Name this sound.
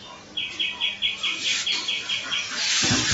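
chirping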